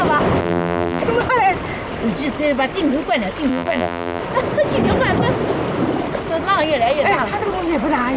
磯崎村, Fengbin Township - Small pier
Small pier, Sound of the waves, Very Hot weather
Zoom H2n MS+XY